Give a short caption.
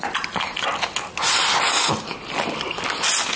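Close-up eating of rice and vegetables: wet chewing and lip smacks with many sharp clicks.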